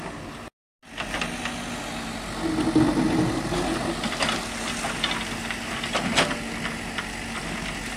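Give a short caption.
JCB 3DX backhoe loader's diesel engine running steadily while the backhoe digs into loose rock, with scattered knocks and scrapes of the bucket on stone.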